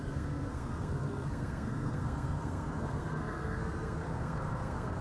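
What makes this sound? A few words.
ambient rumble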